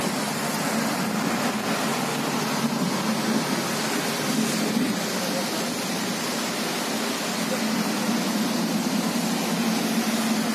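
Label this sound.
rain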